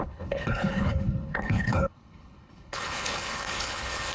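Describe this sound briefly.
A knife knocking sharply through winter squash onto a wooden cutting board, several separate strikes.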